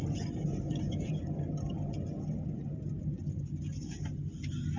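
Car's engine and tyres rumbling steadily inside the cabin while driving along a road.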